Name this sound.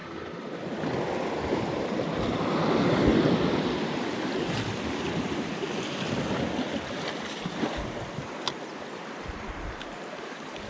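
ocean waves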